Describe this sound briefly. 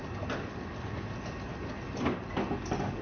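Wire whisk clicking and scraping against a stainless steel mixing bowl as a yellow mixture is whisked by hand, in irregular quick strokes over a steady low hum.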